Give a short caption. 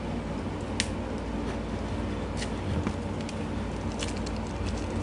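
Clear plastic shrink wrap being peeled and torn off a sealed CD album, giving an irregular scatter of short, faint crinkles and snaps.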